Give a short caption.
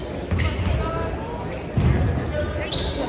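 Basketball game in a gym: a ball bouncing on the hardwood floor with repeated low thumps, high shoe squeaks and voices echoing in the hall.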